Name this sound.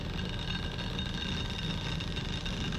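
boat engine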